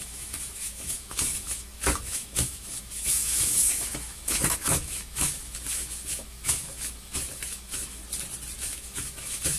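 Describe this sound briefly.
Thin nylon raincoat fabric rustling and swishing irregularly as it is pulled through to turn it right side out and smoothed flat by hand on a table.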